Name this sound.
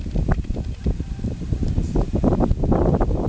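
kite hummer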